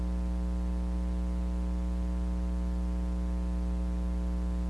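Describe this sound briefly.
Steady electrical mains hum: a low buzz with many overtones under a faint hiss, unchanging throughout, with no voices heard.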